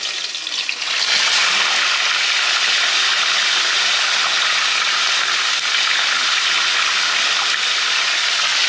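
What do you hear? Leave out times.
Whole tilapia going into a pan of very hot oil for deep-frying. Light crackling of the oil.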